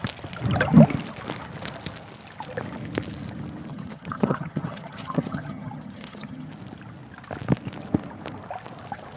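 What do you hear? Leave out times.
Muffled water noise heard through a microphone held underwater: irregular swells of bubbling and sloshing with many knocks and clicks.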